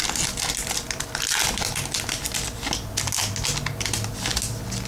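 Foil wrapper of a Topps baseball card pack crinkling in quick crackles as it is handled and opened by hand, loudest about one and a half seconds in.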